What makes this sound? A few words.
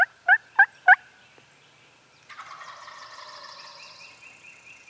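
wild turkey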